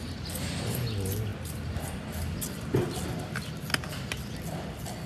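Young kittens mewing faintly twice, with a few light clicks later on.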